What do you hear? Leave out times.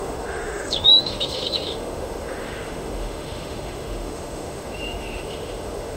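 Birds calling.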